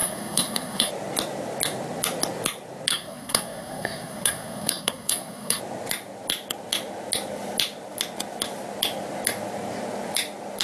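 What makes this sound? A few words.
clicks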